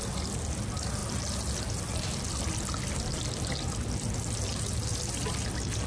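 Water sprinkling steadily from a watering can's rose onto loose potting soil in a plastic planter tray, a continuous hiss of many drops as freshly planted bulbs are soaked.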